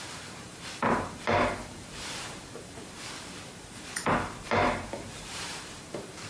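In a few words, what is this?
baking tray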